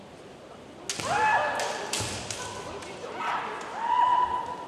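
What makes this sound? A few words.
kendo fencers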